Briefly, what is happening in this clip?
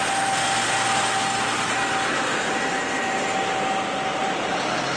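Heavy Mack prime movers hauling oversize mining dump truck loads passing close by: diesel engines running and heavy tyre noise on the road.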